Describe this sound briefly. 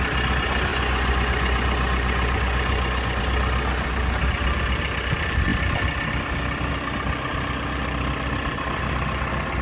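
Diesel engine of a JCB JS210 LC tracked excavator idling steadily.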